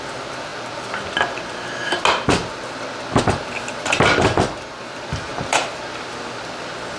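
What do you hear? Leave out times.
Irwin Quick-Grip bar clamps being released and set down on a workbench, with the workpiece handled: a series of sharp clicks and clatters, some coming in quick clusters.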